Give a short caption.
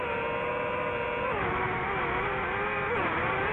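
DJI FPV drone's motors and propellers whining.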